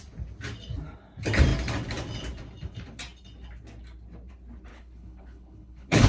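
A door being opened about a second in and shut sharply near the end, with a brief high squeak just before the opening.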